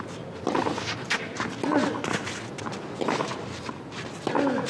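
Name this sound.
tennis ball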